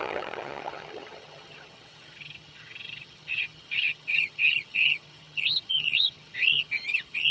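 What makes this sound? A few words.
stream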